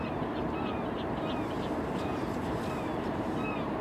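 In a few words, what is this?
birds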